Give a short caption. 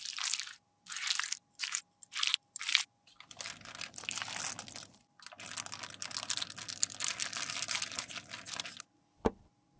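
Thin metal spatula scraping creamy concealer out of a NARS concealer tube and across a plastic sheet.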